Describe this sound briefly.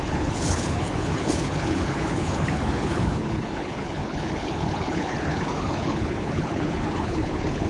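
Steady city background noise: a low traffic rumble with faint distant voices.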